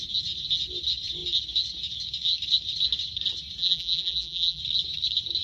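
Evening chorus of insects, a steady high-pitched pulsing trill, with a few short low frog calls through it and a faint low rumble underneath.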